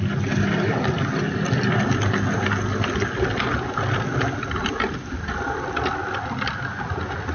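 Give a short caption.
OO gauge model train running on the layout.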